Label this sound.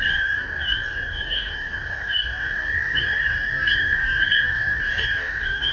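frog chorus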